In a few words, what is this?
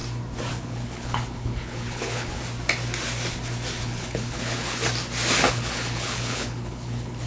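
gear handling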